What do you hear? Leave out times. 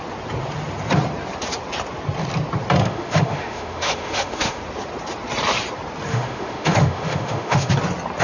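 Irregular clanks, knocks and scrapes of a sheet-metal camping wood stove being handled and assembled.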